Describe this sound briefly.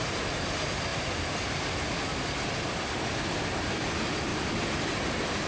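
Long freight train of BCNA covered wagons rolling across a concrete river bridge: a steady, loud rumble of wheels on the rails and bridge.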